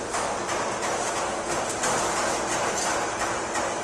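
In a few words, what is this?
metalworking noise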